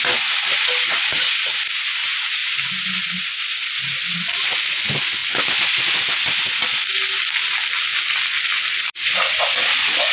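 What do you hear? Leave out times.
Meat and vegetables sizzling in a wok while a metal spatula stirs and scrapes them around the pan, with frequent clicks of the spatula against the metal.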